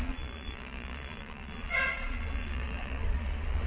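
Hong Kong tram's steel wheels squealing on the rails in a high, steady tone for about three seconds, over the low rumble of the running tram. A short pitched tone sounds about two seconds in.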